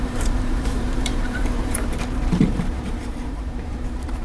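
Light clicks and taps of hands working the rear amplifier plate of an Alesis M1 Active speaker loose from its cabinet, with a soft knock about two and a half seconds in. A faint steady hum runs underneath.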